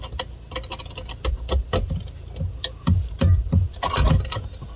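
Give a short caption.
Plastic wiring plugs and the ECU being handled and pushed into place: scattered small clicks and knocks.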